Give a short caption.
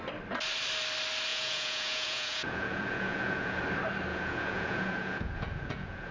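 Hand-tool work on metal portholes: a wrench turning mounting bolts.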